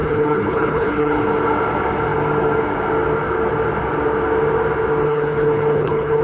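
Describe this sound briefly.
Steady mechanical hum made of a few low steady tones over a rushing haze, slowly getting quieter.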